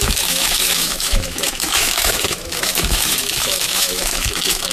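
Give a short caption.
Foil trading-card pack wrappers crinkling and tearing as packs are ripped open and handled.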